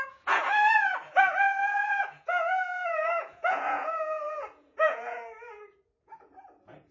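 Husky howling in protest at being restrained: five long, held cries in a row, dying away about five and a half seconds in.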